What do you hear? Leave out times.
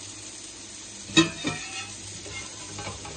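Salmon fillets frying on parchment paper in a pan, sizzling steadily with scattered crackles and pops.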